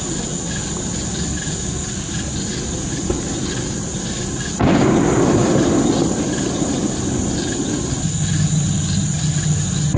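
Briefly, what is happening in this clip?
Distant fireworks going off: about ten sharp bangs at irregular intervals.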